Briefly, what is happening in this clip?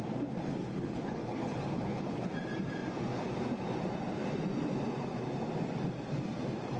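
A train of empty JHA bogie stone hopper wagons rolling past behind a Class 59 diesel locomotive, its wheels clattering steadily.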